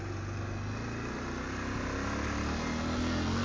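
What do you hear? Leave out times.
ATV engine running while the quad is ridden along a dirt trail, revving up and easing off again and again as the throttle changes.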